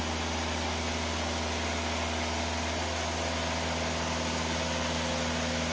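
TimberKing sawmill's engine running steadily at throttle, an even low-pitched drone that does not change.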